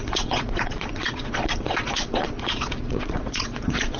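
A person chewing braised short ribs with the mouth open: faint, irregular wet clicks and lip smacks, two or three a second.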